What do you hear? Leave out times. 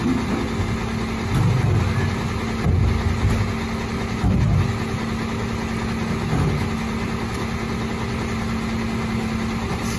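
Hino 500 garbage truck's diesel engine running steadily at low revs.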